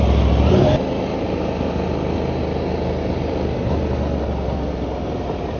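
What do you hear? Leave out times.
KTM Adventure motorcycle engine running while riding.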